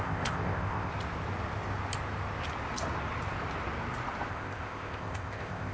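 Small scissors snipping pothos vine stems and leaves: repeated short, sharp clicks spread unevenly through, over a steady outdoor background rumble.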